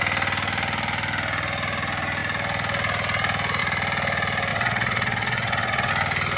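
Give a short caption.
12 HP Kama single-cylinder diesel engine of a power weeder running steadily while its rotary tines till the soil.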